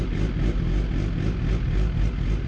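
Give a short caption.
BMW S1000RR's inline-four engine idling steadily, heard close up from a camera mounted on the bike, with no revving.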